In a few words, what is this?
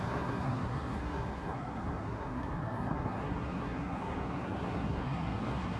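road traffic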